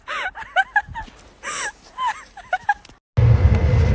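An animal whimpering: a run of short, high, wavering whines. About three seconds in they cut off abruptly, and a steady low rumble starts and is louder than the whines.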